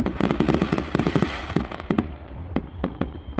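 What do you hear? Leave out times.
Aerial fireworks bursting overhead.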